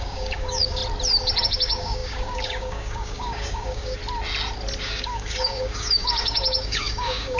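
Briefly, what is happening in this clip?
Several wild birds calling outdoors.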